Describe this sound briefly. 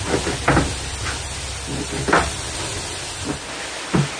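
About five scattered knocks and clunks of kitchen work.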